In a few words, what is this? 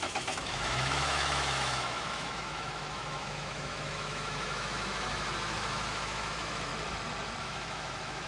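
car engine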